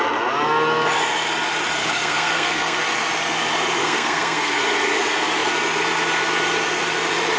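An iRobot Roomba 400 Discovery robot vacuum starting a cleaning run: its brush and vacuum motors spin up with a rising whine in the first second, then run steadily as it drives across the floor.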